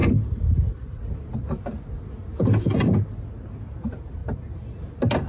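Wooden hive frames scraping and creaking as they are slid out of the hive. Two rough scrapes, one about two and a half seconds in and one near the end.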